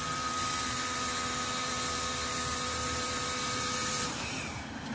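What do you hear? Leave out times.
Black & Decker BXPW1300 electric pressure washer running with a steady motor-and-pump whine over the hiss of the spray.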